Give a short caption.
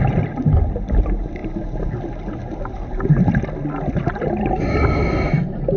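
Scuba diver breathing underwater through a regulator.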